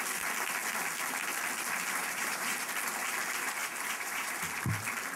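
Audience applauding, faint and gradually dying down, with a short low thump about four and a half seconds in.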